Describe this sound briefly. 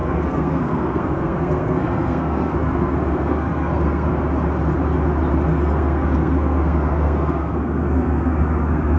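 Steady cabin drone of a Boeing 737-900ER in cruise: a constant low engine hum under an even rush of airflow, heard from inside the passenger cabin.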